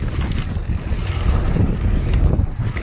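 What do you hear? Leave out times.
Wind buffeting the rider-mounted camera's microphone as a mountain bike rolls fast down a dirt forest trail, with a steady rumble of tyres and bike rattle underneath.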